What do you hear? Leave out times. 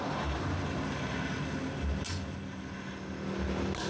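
Gas torch flame hissing as it heats a chrome motorcycle muffler while filler wire is brazed into the joint, over a steady low machine hum.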